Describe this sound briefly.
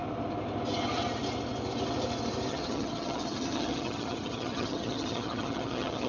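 Homemade circular saw ripping a dry acacia log lengthwise, the blade rasping through the very hard wood over a steady engine drone.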